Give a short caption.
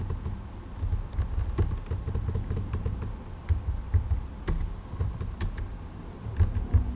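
Computer keyboard typing: irregular single keystrokes with short pauses between them, each a sharp click with a dull thud.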